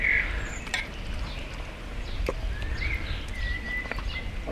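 Birds chirping and whistling in the background over a low rumble. Two sharp clicks, one about a second in and one at the end, come from metal tongs touching the cast-iron Dutch oven as chicken pieces are laid in.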